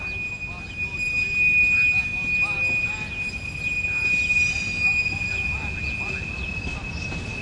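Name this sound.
freight train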